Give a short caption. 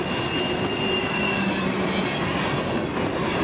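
A train passing close by, its steel wheels squealing on the rails over a steady rumble and clatter. Several thin, high-pitched squeals come and go as it passes.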